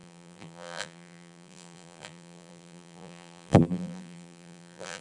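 Muffin batter being scraped from a stainless steel mixing bowl into a metal muffin tin: a few short, soft scrapes, then one sharp metallic clank about three and a half seconds in that rings briefly, followed by two more scrapes near the end.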